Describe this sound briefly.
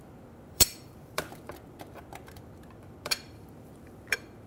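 24 mm wrench clinking against the oil pressure switch and the engine metal as it is worked to loosen the switch: about a dozen irregular, sharp metallic clicks, three much louder than the rest, some with a short ring.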